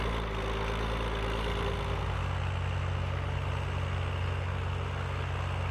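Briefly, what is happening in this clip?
Ford 8000 tractor's six-cylinder diesel engine running steadily under load while pulling a five-furrow plough through the soil. The engine note shifts abruptly several times.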